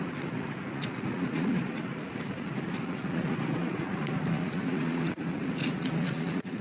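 Steady low outdoor rumble, with a few faint clicks scattered through it.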